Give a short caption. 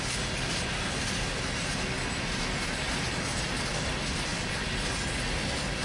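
Union Pacific freight train's gondola cars rolling past, a steady loud rumble of wheels on rail.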